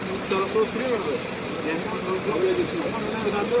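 Indistinct voices talking over a steady background hum.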